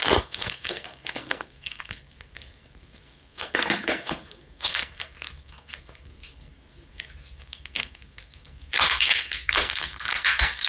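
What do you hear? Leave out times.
Slime being squeezed, stretched and pulled apart by hand, giving dense bouts of fine crackling, with short quiet pauses between the bouts.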